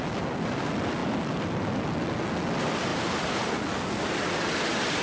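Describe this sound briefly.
Helicopter engine and rotor running steadily, a low rumble with a thin high whine above it, heard from on board with the doors off.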